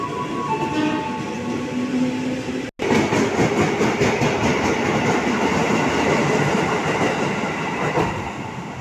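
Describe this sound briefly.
Electric commuter trains at a station platform.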